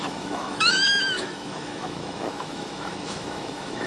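A cat gives one short, high-pitched meow about a second in.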